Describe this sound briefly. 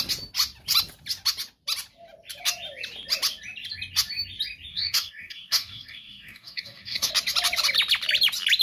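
Malaysian pied fantail singing in long bursts of rapidly repeated high notes.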